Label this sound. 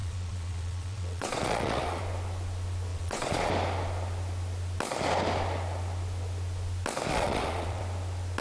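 pistol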